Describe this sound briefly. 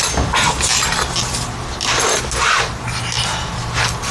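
Scattered light clicks and rattles, bunched in the first two-thirds, over a low steady hum.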